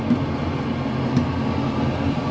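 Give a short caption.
Silicone spatula stirring a thick cream sauce in a nonstick frying pan, over a steady appliance hum.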